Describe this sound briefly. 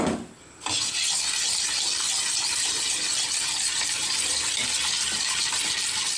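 A metal spoon beats raw eggs and sugar in a small steel bowl.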